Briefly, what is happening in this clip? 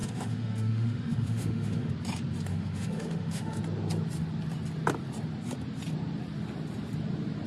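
Metal shovel digging into loose soil and tipping it into a wheelbarrow, with a few sharp scrapes and clinks, over a steady low engine hum from a running motor vehicle.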